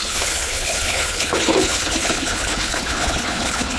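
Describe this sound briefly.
A thin stream of water pouring into an aluminium pressure-cooker pot full of urad dal, filling it to rinse the lentils.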